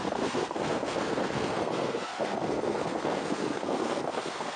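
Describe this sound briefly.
Wind buffeting the microphone over a steady rush of surf.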